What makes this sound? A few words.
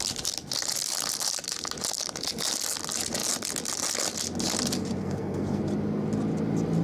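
card pack wrapper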